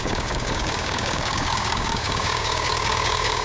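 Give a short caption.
KrAZ crane truck's 14.9-litre V8 diesel engine running after 15 years standing.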